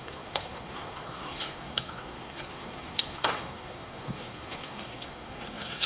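Close-up eating sounds: soft scattered clicks and smacks of chewing and biting, then a louder cluster of crisp crunches near the end as a sheet of seaweed is bitten into.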